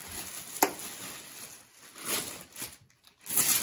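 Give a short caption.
Packaging crinkling and rustling as parts are handled and unwrapped from a shipping box.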